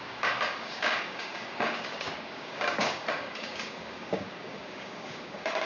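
Light clicks and knocks at irregular intervals, about a dozen in all, with a small cluster near the end, over a steady low hiss.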